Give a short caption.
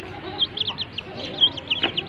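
A brood of chicks peeping constantly in rapid high chirps while they feed, with a mother hen clucking low underneath.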